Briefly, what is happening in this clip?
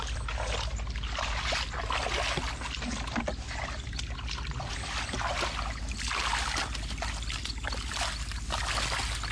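Rustling and scraping of feet and hands moving through grass and wet mud, in many short scattered sounds, over a steady low rumble.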